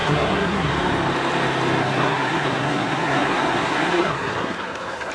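Land Rover Defender 110 engine working hard under load up a sand dune, with a dense rushing noise over it, then easing off about three and a half seconds in as the vehicle comes over the crest.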